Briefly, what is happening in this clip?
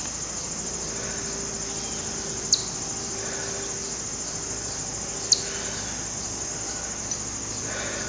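Steady, high-pitched chorus of insects.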